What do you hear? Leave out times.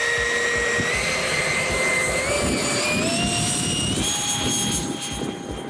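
Electric ducted fan of a 12S-powered fibreglass RC jet spooling up to full power for its takeoff run.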